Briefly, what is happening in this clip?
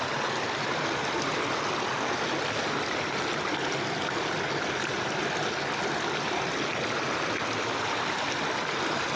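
Shallow stream flowing over smooth bedrock around wading feet: a steady rush of running water, with a few brief ticks now and then.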